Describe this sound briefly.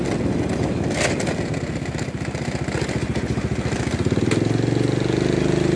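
Motorcycle engine running steadily while riding along a road, heard from on the bike.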